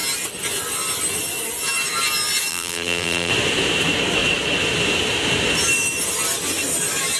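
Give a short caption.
Table saw running and cutting cedar boards.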